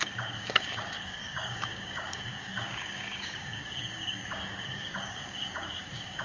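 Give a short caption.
Night chorus of crickets and other insects: a steady shrill trill at two pitches.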